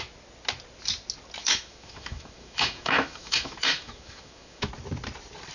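Irregular plastic clicks and knocks from a Lenovo ThinkPad laptop being handled and turned over on a countertop, about a dozen sharp ones, the loudest about two and a half seconds in.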